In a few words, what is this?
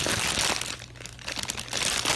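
plastic wrapping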